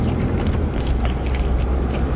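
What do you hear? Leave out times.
Steady low rumble of car cabin noise, engine and road sound inside a car.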